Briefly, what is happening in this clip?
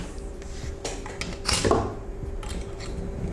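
Small hand tools and parts being handled on a workbench: a few separate sharp clicks and knocks.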